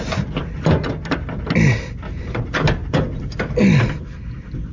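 Metal knocks and clanks from a lawn tractor's mower deck being lifted and worked into place by hand, with several short strained grunts of effort.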